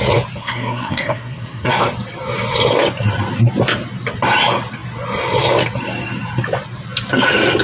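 A man slurping tea from a glass mug in several noisy sips spread over a few seconds.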